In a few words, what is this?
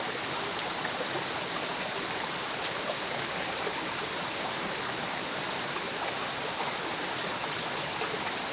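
stream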